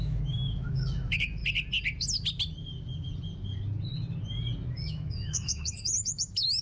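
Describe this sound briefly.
Orange-headed thrush singing.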